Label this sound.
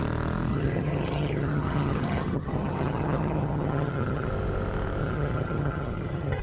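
motorcycle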